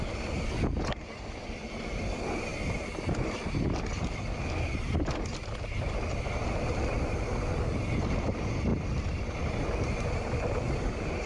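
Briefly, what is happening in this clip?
Mountain bike descending a dirt trail at speed: steady wind buffeting on the microphone mixed with knobby tyres rolling on dirt, with a few sharp knocks and rattles from the bike going over bumps.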